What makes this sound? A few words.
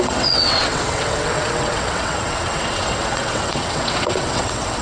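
bird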